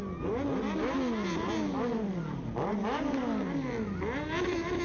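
Several superbike engines with loud exhausts revving in repeated throttle blips, each rising quickly and falling away more slowly, about once a second, overlapping with one another.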